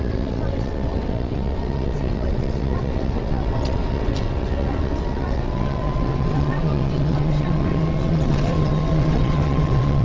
l'viv, trolleybus ride - line 10 from sykhiv to the university (part II)